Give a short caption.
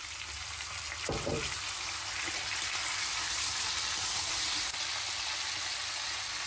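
Oil sizzling in a frying pan as spring onion, garlic, shrimps, green beans and noodles fry, the sizzle growing steadily louder.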